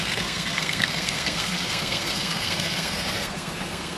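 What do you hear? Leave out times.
Shallow water trickling and splashing over stones.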